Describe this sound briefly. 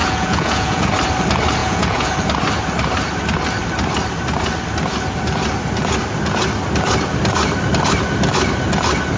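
Mingguo paper cup making machine running at production speed: a steady mechanical clatter of rapid, evenly repeating clicks over a constant running noise, with a faint steady whine.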